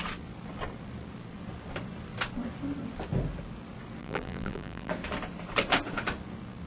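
A scattered series of sharp clicks and light knocks over the steady hum and hiss of a room recording. The clicks come closer together in a quick run from about four to six seconds in, with a dull thump a little before that.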